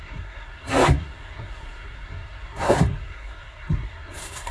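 Gloved hands handling a cardboard trading-card box: two short brushing swishes about two seconds apart, a single knock just before four seconds, then faint ticking and crackling near the end as a folding knife works at the box's taped seal.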